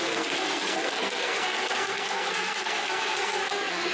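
Several small electric ECO Mini class RC racing boats running at speed together, a steady mix of motor whine and water noise.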